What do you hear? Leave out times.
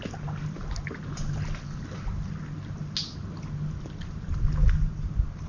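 Kayak poling through shallow water: quiet water lapping against the hull and a low wind rumble.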